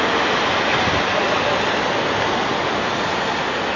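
A steady, even roar of background noise with faint voices in it, fading out near the end.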